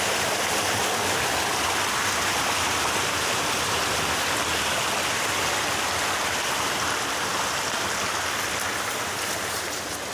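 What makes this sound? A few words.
waterfall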